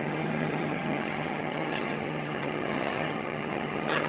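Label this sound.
gas torch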